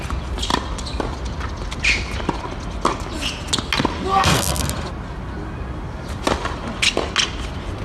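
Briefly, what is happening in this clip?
Tennis ball struck by rackets and bouncing on the court, sharp hits at irregular intervals through a rally, with a few short shouts from voices.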